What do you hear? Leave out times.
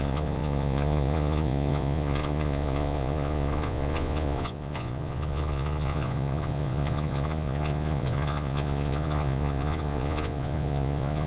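Polaris RZR 570 side-by-side's single-cylinder engine running as it drives a dirt trail, its pitch rising and falling with the throttle.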